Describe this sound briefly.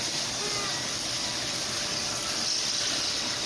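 Water hissing and spraying from a leak in a garden hose.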